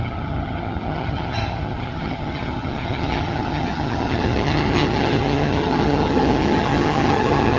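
An ASEA M28 tram approaching and passing close by on its rails, its rumble growing steadily louder. There are a few clicks, and a whine rising slightly in pitch comes in over the second half as the tram draws alongside.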